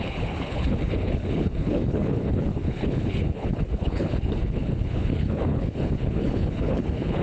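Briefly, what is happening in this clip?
Wind rushing over the microphone of a camera on a moving road bicycle: a steady low rumble.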